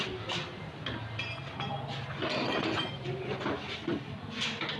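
Scattered knocks and metallic clinks as welding cables and their clamps are handled and dragged on a concrete floor, the loudest about two and a half seconds in, over a faint low hum.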